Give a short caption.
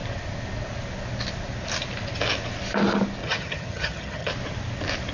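Close-miked chewing of a mouthful of coleslaw: scattered small crisp crunches and wet clicks.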